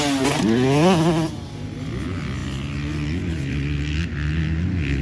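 Dirt bike engine revving hard close by, its pitch sweeping up and down over a jump. About a second in it drops to a quieter, steadier engine note with small rises and falls in speed, as a bike rides around the track farther off.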